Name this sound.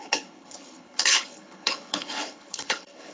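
spoon and pot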